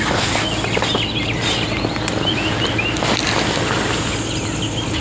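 Small birds chirping in short, repeated notes, faint against a steady outdoor background, with a few light taps.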